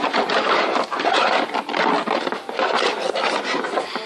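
Scraping and rubbing over the bottom of a plastic bin in quick, irregular strokes, done to build up a static charge.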